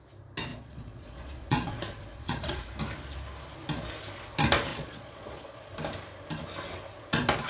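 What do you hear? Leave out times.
Metal pots and utensils clinking and clattering in a kitchen: scattered knocks and clicks.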